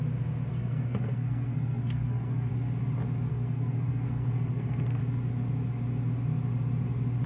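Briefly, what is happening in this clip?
Steady low hum of room or building background noise.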